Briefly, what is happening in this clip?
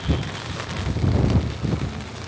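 Wet city street ambience: steady traffic rumble and the hiss of rain and tyres on wet pavement.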